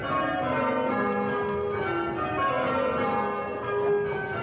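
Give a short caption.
A Gillett and Johnson ring of eight church bells rung full circle in rounds: the bells strike one after another from the highest to the lowest, a falling scale that repeats over and over at an even pace.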